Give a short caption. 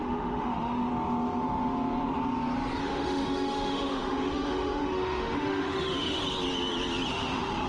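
Electric go-kart's motor whining steadily, its pitch rising and falling with speed through the corners, with the tyres squealing briefly several times.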